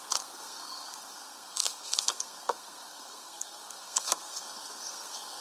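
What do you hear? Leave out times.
Great spotted woodpecker pecking at food on a feeder: irregular sharp taps and clicks, sometimes in quick clusters of two or three, over steady background noise.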